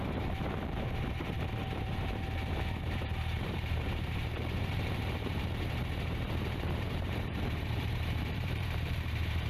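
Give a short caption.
Boat engine running with a steady low drone, heard from on board.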